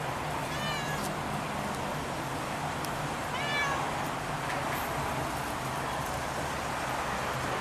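Tortoiseshell cat meowing twice, two short calls about three seconds apart, over steady background traffic noise.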